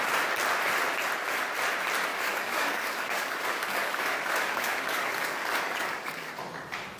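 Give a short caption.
Audience applause.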